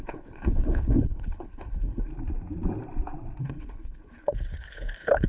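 Seawater sloshing and splashing against a waterproof action camera at the surface, with low, irregular rumbling as the water buffets the housing. Near the end the sound turns brighter and hissier as the camera dips under the water.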